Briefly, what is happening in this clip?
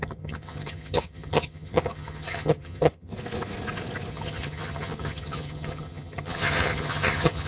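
Water running.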